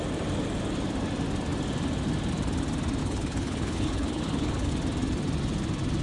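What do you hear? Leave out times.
Light propeller plane's engine and propeller running steadily, heard from inside the cabin as a loud drone with a rushing of air.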